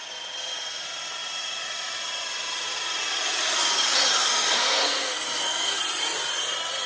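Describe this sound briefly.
Small electric single-blade RC helicopter (F645) flying: a high motor-and-gear whine over the rotor's hum.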